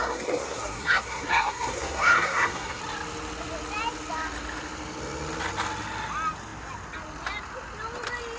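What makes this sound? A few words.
engine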